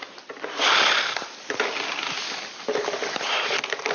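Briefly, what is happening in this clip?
Indistinct voices and rustling handling noises in a small room.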